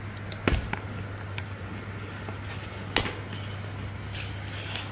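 Handling of an Aquael aquarium heater with its suction-cup holder and power cord: a few sharp plastic clicks and taps, the loudest about two-thirds of a second and three seconds in, and a short rustle near the end, over a faint low hum.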